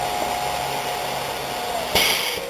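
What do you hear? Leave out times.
Miller Spectrum 875 plasma cutter power source running: a steady rush of fan and air noise with a thin steady whine.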